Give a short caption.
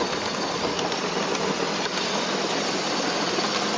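Steady running noise of a ride-on live steam Shay train in motion, with its wheels rolling on the rails.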